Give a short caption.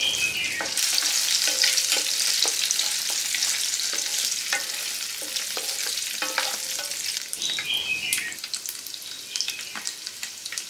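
Peeled boiled quail eggs frying in hot oil in a nonstick pan, sizzling with scattered clicks as they are stirred and rolled with a wooden spatula.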